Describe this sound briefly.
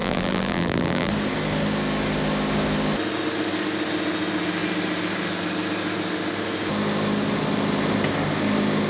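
Wood-Mizer LT70 Super Wide bandsaw mill sawing through a cedar log: a steady machine hum under the hiss of the band blade in the wood, with a few sharp knocks.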